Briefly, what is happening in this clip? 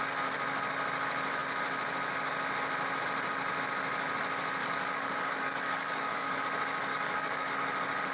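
Lollini 500 mobile scrap metal baler shear running: its engine and hydraulics hold a steady note with a constant whine on top while the loading crane is worked.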